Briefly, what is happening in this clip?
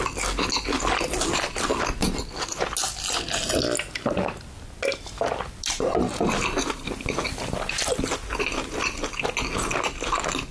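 Close-miked crunching and chewing of crispy, seasoning-dusted fried chicken, the coated crust crackling sharply with each bite in quick succession.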